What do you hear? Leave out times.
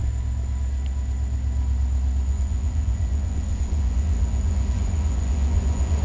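Diesel-hauled ore train passing close, with a steady low rumble of engine and wheels.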